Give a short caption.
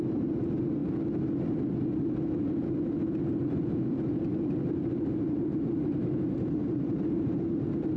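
Steady in-flight cabin noise of a Boeing 737-700 with CFM56 engines, a constant loud rush of engine and airflow noise with a strong low hum and no changes.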